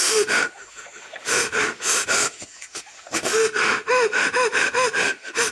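A person's heavy, rapid breathing in gasps, some breaths catching on a short voiced sound, with two brief lulls, about a second in and near the middle.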